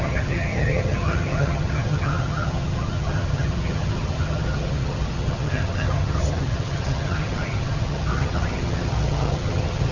Jacksons Ln, Scarborough, UK - Gold Cup 2020 ...
Gold Cup 2020 ... 600 odds then 600 evens practice ... Memorial Out ... dpa 4060s to Zoom H5 ...
11 September 2020, 12:26